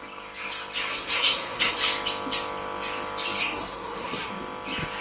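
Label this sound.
lovebird chick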